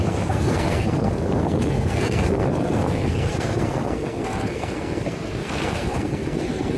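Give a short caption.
Wind buffeting the microphone over small waves lapping at the shore, with scattered knocks and rustles as a small sailboat's mooring line is untied and the boat is handled and boarded.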